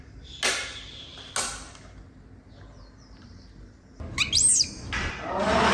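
A knife knocks sharply on a ceramic plate twice while a watermelon is sliced. About three and a half seconds in, a baby monkey gives a quick high rising squeal and then a long, harsh cry that grows louder and peaks near the end.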